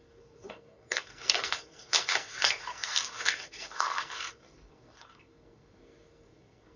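Sheet of printed paper crinkling and tearing in the hands, a dense run of sharp crackles lasting about three seconds, then stopping.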